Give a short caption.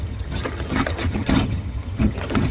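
Scattered light taps, knocks and rubs of a hand pressing and handling the edge of an LCD TV panel.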